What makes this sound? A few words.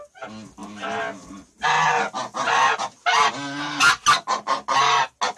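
poultry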